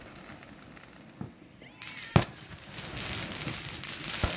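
Fireworks shells bursting in the air: a faint bang about one and a half seconds in, a loud sharp bang around two and a half seconds, and another near the end, with a spread of crackling from about three seconds on.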